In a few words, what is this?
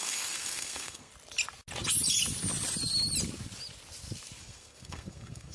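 macaque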